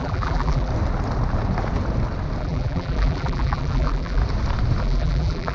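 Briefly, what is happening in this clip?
Vehicle driving on a gravel road: tyres rumbling over the loose surface, with many small clicks of stones, and wind on an outside-mounted camera's microphone.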